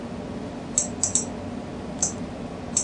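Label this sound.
computer mouse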